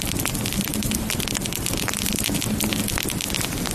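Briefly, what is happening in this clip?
Wood fire in a fireplace crackling, with frequent irregular sharp pops and snaps over a low, steady hum.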